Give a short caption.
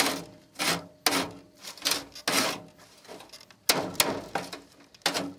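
Compost being rubbed and pushed back and forth across a wire-mesh sieve on a wooden frame, sifting into a wheelbarrow below.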